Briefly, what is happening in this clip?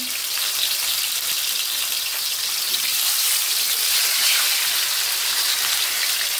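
Breaded chicken cutlets shallow-frying in hot oil in a pan, giving a steady sizzle with fine crackling throughout.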